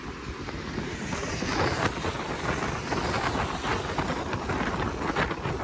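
Wind buffeting the microphone held out of the window of the moving RBDe 4/4 I electric railcar, over the train's running noise on the track. It gets louder about a second in, with a quick run of short rattles through the second half.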